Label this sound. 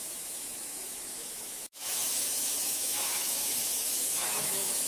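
steam locomotive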